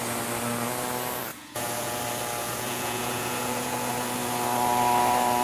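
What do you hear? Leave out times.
Pneumatic reciprocating saw running steadily as it cuts through the plastic vertical bars of a truck grille, a buzzing tone over air hiss.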